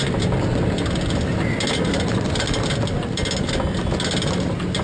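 Cycle rickshaw rattling and clicking in irregular clusters as it is ridden, over a steady background of street traffic noise.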